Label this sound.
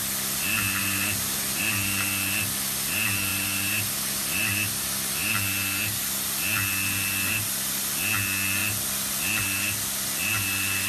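marking tool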